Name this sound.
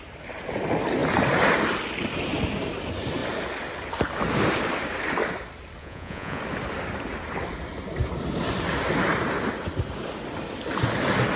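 waves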